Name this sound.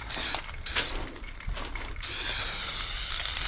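spray paint can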